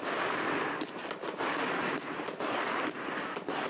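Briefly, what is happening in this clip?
Royal Fireworks 'Beautiful Leaves' aerial fireworks firing shot after shot: a dense, unbroken run of sharp bangs and crackles.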